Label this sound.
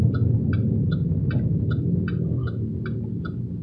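turn signal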